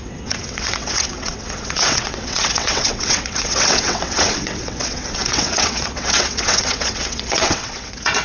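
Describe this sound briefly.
Padded plastic mailer crinkling and crackling as it is cut with a knife and pulled open by hand, with a few louder snaps along the way.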